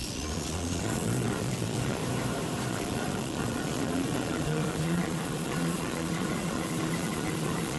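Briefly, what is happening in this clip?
Toilet paper and kitchen towel rewinding machine running through a speed cycle.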